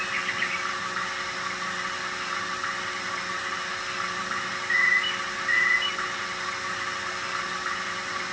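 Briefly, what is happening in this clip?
RCA 3700F cassette deck's tape transport running: a steady mechanical whir from its drive motor, belt and flywheels.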